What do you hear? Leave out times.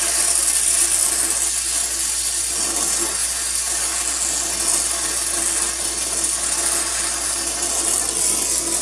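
A brazing torch's flame hissing steadily while it heats a copper refrigerant line joint as 15% silver solder is fed in and drawn into the fitting's cup.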